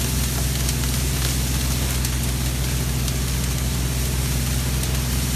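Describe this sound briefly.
Engines of a Kubota and a DR Power brush mower running steadily while cutting tall dry reeds: a constant low drone with a steady hiss over it.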